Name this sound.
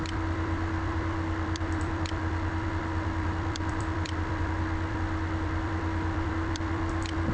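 computer mouse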